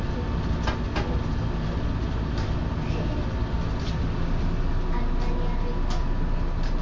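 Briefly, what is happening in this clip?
Cab of an electric railcar standing at a station.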